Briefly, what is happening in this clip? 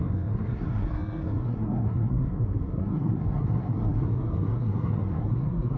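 Steady road and engine noise inside the cabin of a moving shared taxi.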